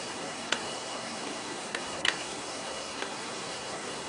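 A handful of faint, irregular metallic clicks from a lock pick and tension wrench working the pins of a six-pin Schlage-style pin-tumbler knob lock during single-pin picking, two of them close together about two seconds in.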